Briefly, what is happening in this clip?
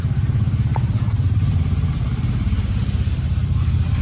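Small motorcycle engine idling: a steady low rumble with a rapid even pulse.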